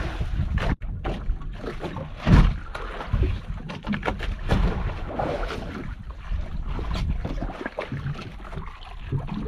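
Wind buffeting the microphone and sea water around a wooden outrigger fishing boat, with a few short knocks of gear being handled on board.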